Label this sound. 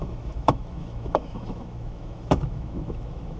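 windshield cut-out wire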